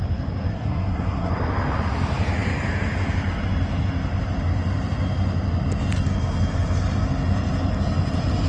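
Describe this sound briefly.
Canadian Pacific EMD SD60 diesel-electric locomotives approaching and passing, their engines running with a steady low rumble that grows louder as the lead unit draws near.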